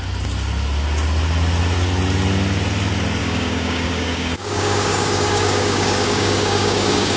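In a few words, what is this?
wood chipper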